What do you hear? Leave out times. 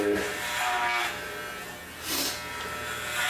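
Corded electric hair clippers running with a steady buzz as they are worked through hair. Short murmurs of voice come over the top now and then.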